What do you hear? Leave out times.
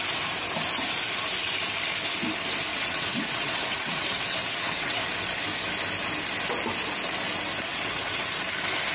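Sliced onions with ginger-garlic paste and onion paste sizzling in hot oil in a metal karahi while being stirred with a spatula.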